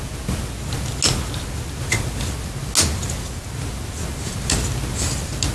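Plastic LEGO bricks clicking and knocking as a brick-built model is pressed on and handled: four sharp clicks, the loudest about two and a half seconds in.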